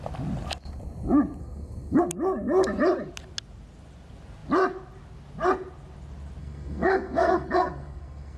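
Great Danes barking in short runs with pauses between: one bark, a quick string of four, two single barks, then three in a row near the end.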